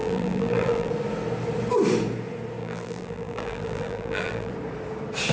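Boxing-glove sparring: scattered glove strikes and shuffling footwork, with two louder hits, one about two seconds in and one near the end, over a steady hum.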